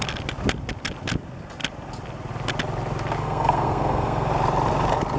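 A vehicle engine running while under way, with sharp knocks and rattles, mostly in the first half; the engine hum grows louder from about two and a half seconds in.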